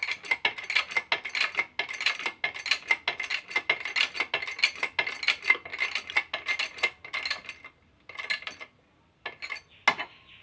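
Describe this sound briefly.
Rapid metallic clicking as a workshop press is worked to press a tie rod end.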